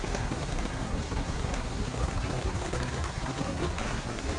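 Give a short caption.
Heavy, steady rain falling on an umbrella: a dense, even hiss with many single drop hits.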